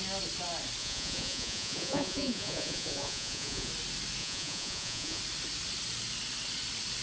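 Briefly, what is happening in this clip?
A steady high hiss throughout.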